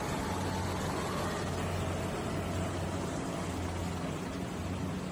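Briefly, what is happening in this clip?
Tracked rice combine harvester running under load as it cuts and threshes.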